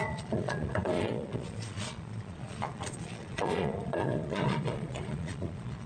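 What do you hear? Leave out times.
Cast-iron front brake caliper being worked back onto its mounting over a new rotor: irregular metal clanks and knocks as it is shifted into place, a few ringing briefly.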